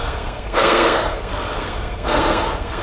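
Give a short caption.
A man breathing heavily and unevenly through his open mouth in shock and distress.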